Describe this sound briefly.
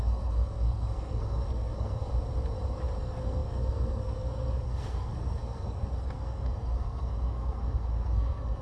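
A 2015 Volvo 670 semi truck driving, heard from inside the cab as a steady low rumble of engine and road noise.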